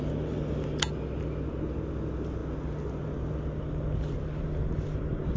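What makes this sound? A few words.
trolling motor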